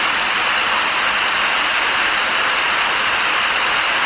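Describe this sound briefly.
Steady, unchanging hiss of cabin noise inside a car driving slowly.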